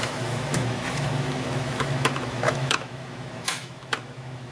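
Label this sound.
plastic clips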